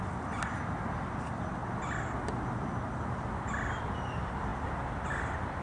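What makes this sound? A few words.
bird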